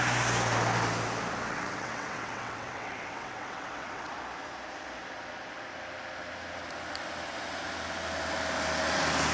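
Road traffic: one vehicle passes about half a second in and another near the end, with steady road noise between.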